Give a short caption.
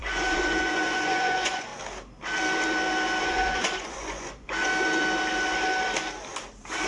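Epson DS-1630 scanner's automatic document feeder pulling pages through one after another.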